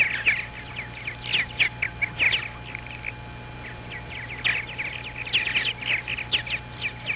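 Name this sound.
bird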